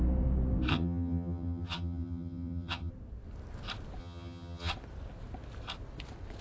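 Wristwatch ticking, one sharp tick a second. A low hum fades away under the ticks over the first few seconds.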